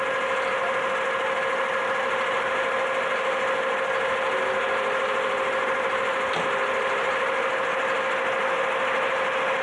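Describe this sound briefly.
Passenger train running through a station. A steady hum comes first.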